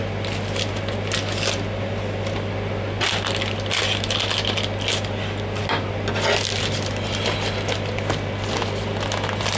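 Clear plastic accessory bags crinkling and rustling as they are handled, with scattered clicks of small metal parts set down on a tabletop; one sharp click about five and a half seconds in.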